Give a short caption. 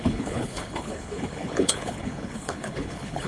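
Wind and choppy water slapping around a small boat, with scattered sharp knocks.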